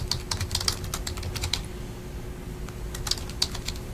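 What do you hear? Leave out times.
Typing on a computer keyboard: irregular runs of key clicks throughout, over a faint steady hum.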